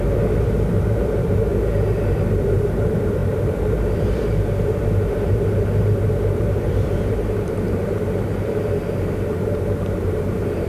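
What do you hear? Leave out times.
Cozy MKIV canard's rear-mounted pusher engine and the airflow, heard from inside the cockpit on final approach and into the landing flare: a steady drone with a low hum.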